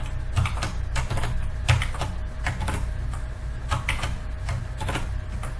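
Typing on a computer keyboard: irregular, uneven keystrokes over a faint steady hum.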